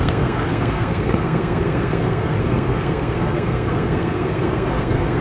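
Steady background noise, an even hum and hiss, with a few faint short clicks about half a second and a second in.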